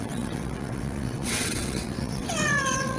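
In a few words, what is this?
cat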